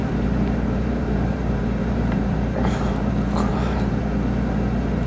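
A steady low hum, as from a running motor or appliance, with two brief faint noises a little past the middle.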